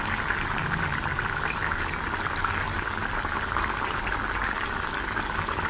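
Thick cauliflower-tomato curry simmering in a kadai, a steady fine crackle of bubbles popping at its surface as it reduces and thickens.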